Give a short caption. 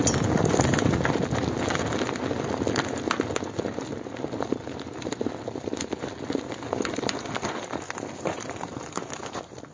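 Mountain bike rolling over gravel and dirt on a flat tyre.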